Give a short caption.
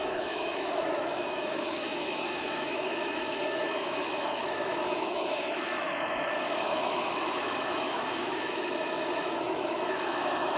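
Battery-powered electric blower fitted to a knapsack weed sprayer, running steadily: a constant fan whine over the rush of air that carries the spray mist.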